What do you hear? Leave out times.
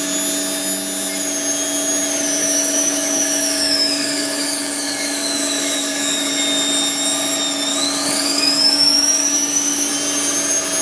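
A 220 V universal motor running off a 110 V DC generator.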